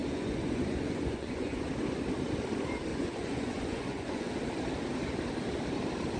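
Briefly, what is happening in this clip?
Steady rush of surf on the beach with wind buffeting the microphone, an even, unbroken roar.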